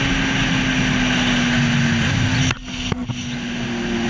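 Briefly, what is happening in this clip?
Racing sidecar outfit's engine running at speed around a track, heard from onboard with a heavy rush of wind and road noise.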